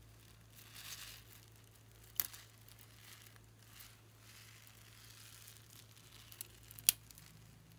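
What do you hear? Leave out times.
A plastic bag of small red beads crinkling and rustling as the beads are poured out onto slime.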